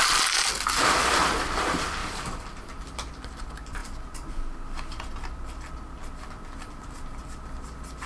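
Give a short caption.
Foil trading-card pack wrappers crinkling and tearing in a run of short bursts.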